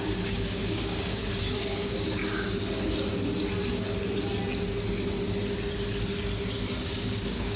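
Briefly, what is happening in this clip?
Lush bath bomb fizzing as it dissolves in bath water: a faint, steady hiss of bubbles with many tiny crackles.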